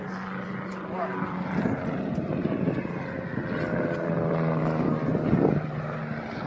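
A small display airplane's engine droning steadily as the plane descends low trailing smoke, with spectators' voices over it.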